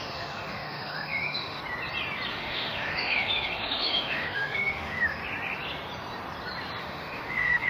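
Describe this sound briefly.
Several songbirds chirping and singing, with many short overlapping calls throughout, over a steady outdoor background hiss.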